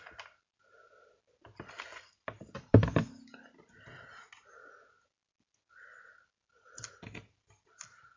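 Light clicks and taps of small craft pieces being handled on a plastic cutting mat, with one louder knock about three seconds in.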